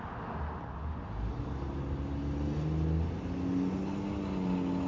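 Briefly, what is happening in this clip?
School buses' diesel-type engines pulling away one after another, their note rising and falling as each bus accelerates and shifts.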